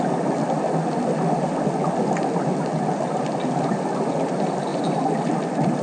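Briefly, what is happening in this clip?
Steady, muffled underwater ambient noise recorded at a sandy seabed, with a few faint clicks.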